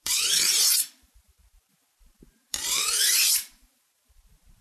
Sharpen Knife
The sound of slowly sharpening a large kitchen knife
blade, Knife, metal, scrape, sharp, sharpen, sharpening, slice